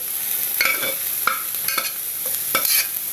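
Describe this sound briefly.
Cooked pineapple pieces sizzling in a hot nonstick pan, with a metal spoon scraping and tapping against the pan as they are stirred.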